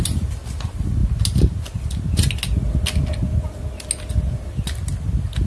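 Irregular sharp clicks and light taps from handling the small parts of an electric mosquito swatter under repair, over a low steady rumble.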